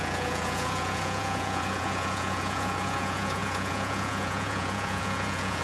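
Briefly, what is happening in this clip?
Farmtrac 60 Super Max tractor's diesel engine running steadily under load, pulling a laser land leveller whose bucket is starting to fill with soil.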